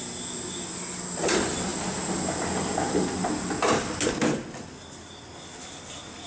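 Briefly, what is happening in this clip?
Otis traction elevator's sliding doors closing.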